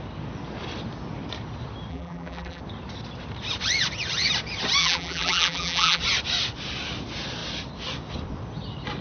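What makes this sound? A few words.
fishing pole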